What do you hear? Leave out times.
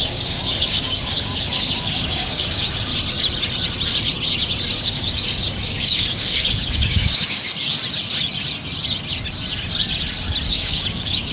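Many small birds chirping busily and without pause, with a few short knocks here and there.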